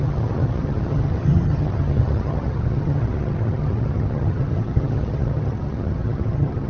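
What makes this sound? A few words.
wind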